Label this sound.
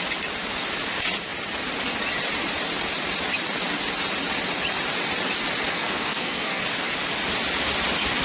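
welding arc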